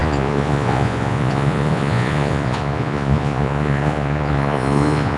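Steady low hum and rumble of background noise, with one faint click about two and a half seconds in.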